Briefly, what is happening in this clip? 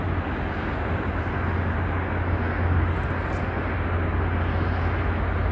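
Steady outdoor background noise: an even low rumble under a soft hiss, with no distinct event.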